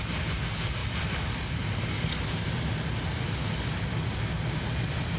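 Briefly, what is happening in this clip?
Steady low rumble and rushing of a Tohoku Shinkansen Hayabusa train running at speed, heard inside the passenger cabin.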